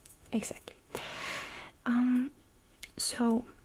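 A woman's soft-spoken, partly whispered speech: a few short quiet words with a long breathy, hissing stretch in between.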